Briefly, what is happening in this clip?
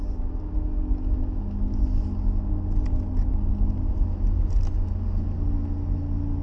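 A car driving on a paved road, heard as a steady low rumble of road and wind noise.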